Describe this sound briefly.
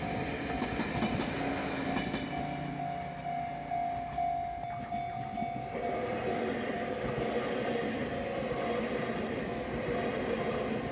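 Taiwan Railways passenger trains passing close by at a level crossing: wheels clattering and rumbling over the rails under a steady ringing tone from the crossing's warning bell.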